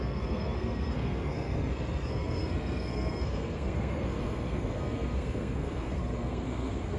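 Steady rumble from a New York City subway train running on elevated track, with a thin, high, steady whine that stops about three and a half seconds in.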